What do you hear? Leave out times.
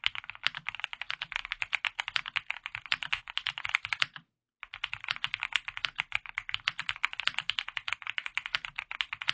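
Continuous fast typing on a custom mechanical keyboard with Gateron Ink Black v2 linear switches, lubed with Krytox 205g0, in a polycarbonate plate with PBT keycaps: a dense stream of keystrokes.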